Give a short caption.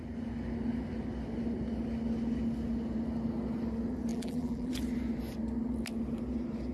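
An engine running steadily.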